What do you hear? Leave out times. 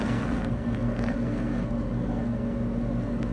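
Steady low hum and background noise from an open call microphone.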